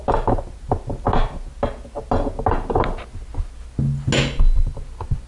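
Irregular light clicks and knocks of the HP 24ea monitor's silver stand neck and base being handled and fitted together.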